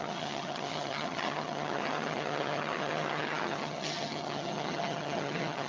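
Subway car running, heard from inside: a steady rumble with a steady whine over it and a few sharp clacks from the wheels.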